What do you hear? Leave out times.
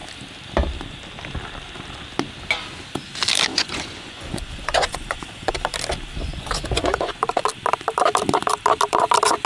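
Cups, utensils and packaging being handled to make a latte.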